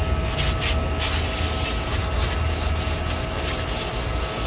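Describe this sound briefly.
Hand rubbing over the surface of a wooden shelf in uneven scrubbing strokes, over a faint steady hum.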